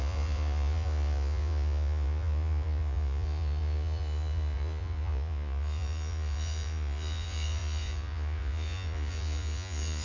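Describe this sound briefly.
Diesel engine of the departing Aru Ressha railcar running with a deep, steady rumble that slowly fades.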